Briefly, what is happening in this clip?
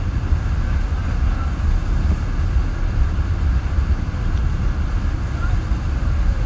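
A sheet of water rushing up a FlowRider FlowBarrel wave machine, heard close to the water: a steady, loud rush with a deep rumble underneath.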